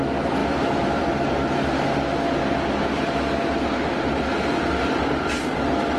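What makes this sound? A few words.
diesel locomotive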